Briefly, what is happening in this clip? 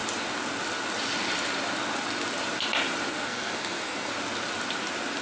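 Besan-batter pakoras frying in hot ghee in an iron karahi, a steady sizzle with fine crackling.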